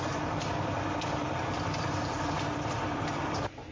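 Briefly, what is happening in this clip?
Electric bowl dough mixer running steadily, its arm kneading Sangak bread dough, with a hum and light irregular clicks.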